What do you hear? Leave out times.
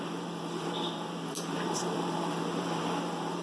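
A steady low hum over quiet room noise.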